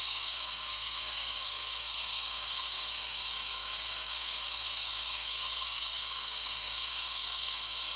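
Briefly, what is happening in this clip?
Compressed oxygen escaping from a cylinder valve: a steady, high-pitched hiss with a thin whistle in it, unchanging throughout.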